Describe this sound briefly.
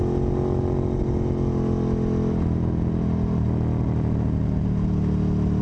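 Ducati 1098's L-twin engine running at a steady, slowly shifting pitch while the bike leans through corners.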